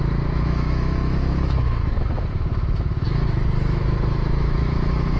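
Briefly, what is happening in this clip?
Bajaj Dominar 400's single-cylinder engine running on the road.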